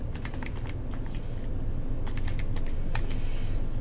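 Calculator keys being pressed to enter a multiplication, an irregular run of light clicks with a short pause about halfway through.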